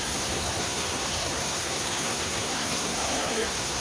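Mine drainage water cascading down a small rocky channel, a loud, steady rush of falling and splashing water.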